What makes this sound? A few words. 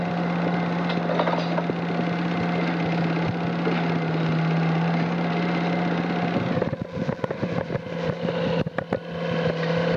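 machine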